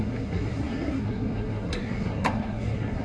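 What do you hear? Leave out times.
Restaurant buffet din: a steady low hum under a murmur of voices, with a few sharp clinks of serving utensils and dishes against the metal buffet trays.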